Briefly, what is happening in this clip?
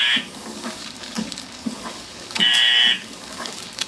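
Automatic packaging machine running with repeated light clacks and knocks from its rollers and sealing mechanism.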